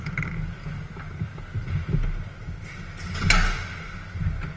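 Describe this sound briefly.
Foosball being played on a Garlando table: irregular knocks and clacks of the ball against the plastic players and of the rods.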